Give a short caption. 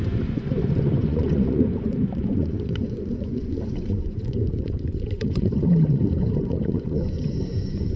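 Muffled underwater rumble of moving water picked up by a camera in its dive housing, with scattered clicks.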